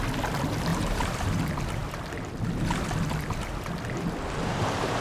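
Steady noise of moving water.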